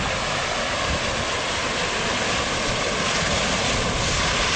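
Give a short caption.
A Nissan Patrol four-wheel drive pushing through a river crossing: water surging and splashing around the wheels, with wind buffeting the microphone.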